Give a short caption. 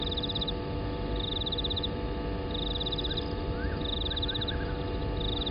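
Night chorus of a calling animal.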